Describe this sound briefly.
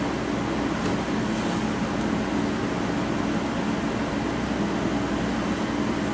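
Steady low hum over an even hiss, of the kind a fan or air conditioner makes; it stays level throughout.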